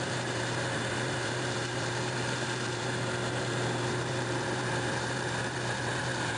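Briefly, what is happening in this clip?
Combine harvester running at working speed while cutting soybeans.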